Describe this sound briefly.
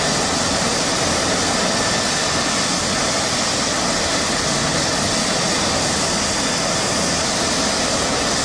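Eurocopter EC135 rescue helicopter on the ground with its turbines running and rotor turning.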